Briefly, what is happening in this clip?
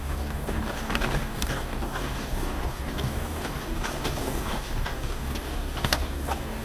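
Off-road vehicle engine running at low speed under load while crawling up a steep rocky hill, with scattered knocks and clunks from the tires and suspension going over rocks.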